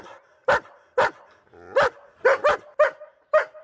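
German shepherd barking, about eight loud, separate barks with short gaps, two of them in quick succession a little past halfway.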